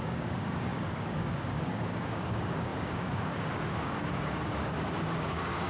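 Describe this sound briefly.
Busy city road traffic: motorbikes and cars running past in a steady wash.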